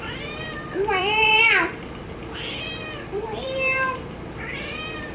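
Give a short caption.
Maine Coon cat meowing repeatedly, about six drawn-out meows, two of them much louder than the rest.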